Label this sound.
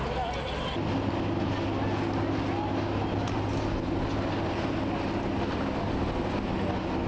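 explosion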